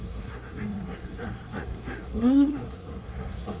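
Golden retriever panting in a quick, even rhythm. A little over halfway through comes a short vocal sound that rises and then falls in pitch, the loudest moment.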